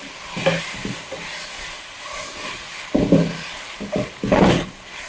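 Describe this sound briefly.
Slotted spatula scraping and turning shredded vegetables in a nonstick pan during a stir-fry, in irregular strokes.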